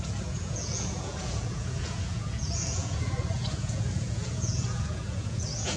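A bird chirping: short high-pitched chirps, each dropping slightly, repeating about every one to two seconds, four in all, over a low steady rumble.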